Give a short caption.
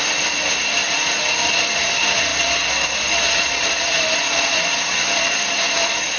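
A small belt-driven 775 DC motor spindle running a twist drill, drilling dry into cast iron. It hums steadily.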